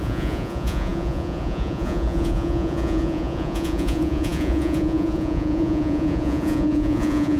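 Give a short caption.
Metra commuter train running.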